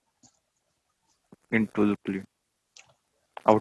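Silence, then a few short spoken syllables about halfway through and again just before the end; speech only.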